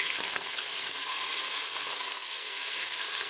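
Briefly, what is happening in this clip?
Sliced onions frying in hot oil, a steady sizzle, stirred with a wooden spoon.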